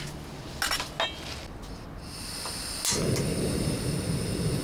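Stainless pot clinking a couple of times on the metal grate of a single-burner camping gas stove. A thin gas hiss starts about two seconds in. A sharp click comes about three seconds in, and the burner lights into a steady rushing flame noise.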